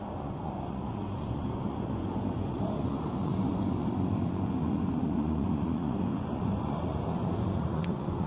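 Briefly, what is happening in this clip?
Road traffic on a city street.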